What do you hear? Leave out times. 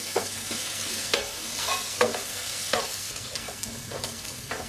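Sliced onions, green chillies and curry leaves sizzling in coconut oil in a nonstick pot while a wooden spatula stirs them, scraping and tapping against the pan at irregular intervals. The onions are being sautéed toward golden brown.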